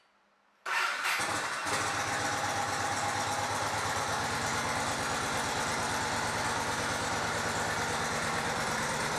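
2003 Yamaha Road Star Warrior's V-twin engine, fitted with a Cobra exhaust, starts suddenly about half a second in and settles within a second. It then idles steadily with an even pulsing beat.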